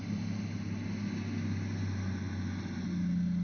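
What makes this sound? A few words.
truck engine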